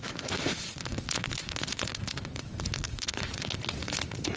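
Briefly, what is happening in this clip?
Small wood campfire of twigs and sticks crackling and popping.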